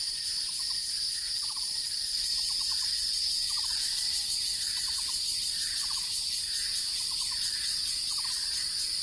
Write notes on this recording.
Morning in the mountains, Birdsong, Cicadas sound, Frogs sound, Traffic Sound